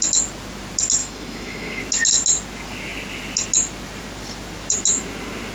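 Computer mouse button clicking five times, each a quick pair of sharp clicks (press and release), about one to one and a half seconds apart, over quiet room tone.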